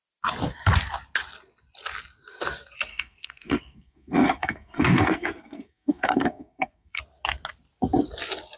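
Handling noises at a bucket: irregular crunches, knocks and rustles in quick clusters, with brief pauses between them.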